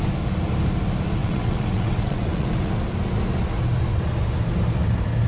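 1971 Ford F100's 302 V8 engine and road noise heard from inside the cab, a steady low drone while cruising at an even speed.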